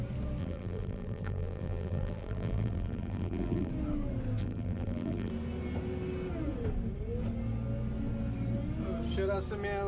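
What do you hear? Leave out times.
JCB telehandler's diesel engine, heard from inside the cab, revving up and down as its hydraulic boom works a manure grab.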